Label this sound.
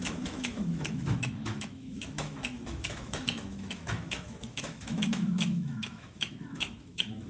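pigeon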